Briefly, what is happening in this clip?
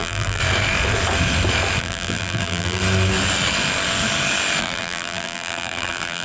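Cordless electric clippers running as they trim the hair of a cow's tail switch, a steady high whine.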